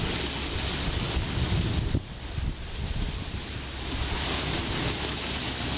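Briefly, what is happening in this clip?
Water rushing and churning down into a whirlpool over a navigation lock's underwater filling intake, surging and easing unevenly as the lock chamber nears the river's level. Wind buffets the microphone.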